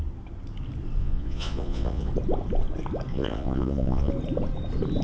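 Water splashing and gurgling as an inline leaf canister is pushed under the pool surface and air bubbles out of it, with a quick run of bubbling blips in the second half. The canister is being filled with water to purge the air before it is connected to the cleaner's suction.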